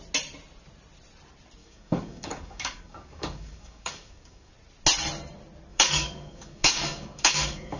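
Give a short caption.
Hand torque wrench set to 400 Nm, tightening a nut on a steel bolt.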